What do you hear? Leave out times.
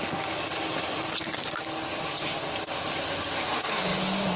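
Handling noises from fitting a new rubber timing belt onto the sprockets of a BMW M20 engine: scattered clicks, taps and knocks of hands, belt and metal parts, over a faint steady hum.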